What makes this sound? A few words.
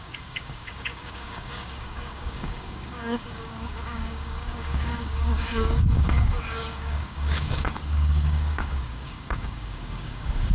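insect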